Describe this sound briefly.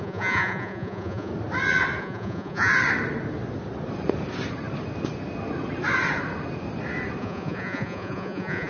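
A bird calling loudly and repeatedly.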